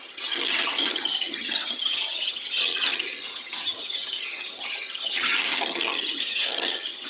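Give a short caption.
Water running from a kitchen tap, coming in uneven surges, as something is rinsed under it at the sink.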